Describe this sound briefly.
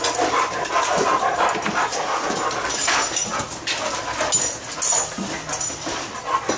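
A dog panting steadily close by, with a few sharp clicks.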